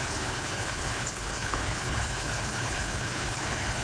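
Sliced onions sizzling steadily as they fry in oil in a wok.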